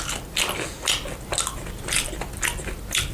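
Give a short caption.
Close-miked chewing of breadcrumb-coated fried chicken: the crisp crust crackles in rapid crunchy clicks with each chew. The crunching comes in two busy stretches with quieter chewing between them.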